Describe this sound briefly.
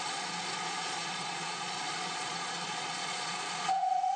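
Steam from GWR Manor-class 4-6-0 7820 Dinmore Manor standing in a station.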